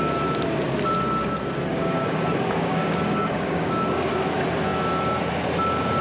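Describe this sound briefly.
Hyundai HT100V compact track loader's diesel engine running steadily under work, its backup alarm beeping in two stretches.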